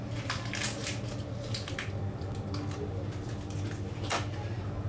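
Scattered small crackles and crisp ticks, in loose clusters, with one sharp click about four seconds in, over a low steady hum.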